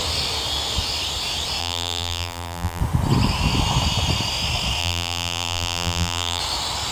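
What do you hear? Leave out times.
FPV quadcopter's electric motors and propellers whining high overhead, the pitch shifting with throttle.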